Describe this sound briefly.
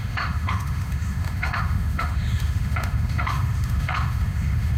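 Wild turkey hen clucking.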